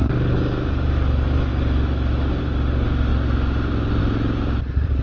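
Triumph Street Scrambler parallel-twin engine running at steady riding speed on a gravel road, with tyre and wind noise over it. About four and a half seconds in, the level drops and turns uneven.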